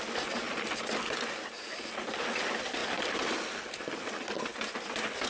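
Pivot Switchblade mountain bike rolling fast over a dirt and rock trail: steady tyre noise with scattered clicks and small knocks. The bike itself runs quiet, with no creaks or groans.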